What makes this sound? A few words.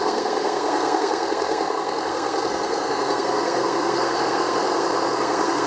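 diesel engine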